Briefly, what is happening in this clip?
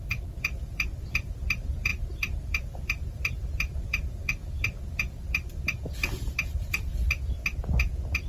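2011 Nissan Armada's hazard-light flasher ticking at a steady, even rate while the hazards are on.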